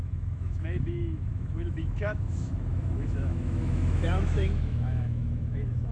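Motorcycle engine idling steadily, a low even rumble, with indistinct men's voices talking over it in short snatches.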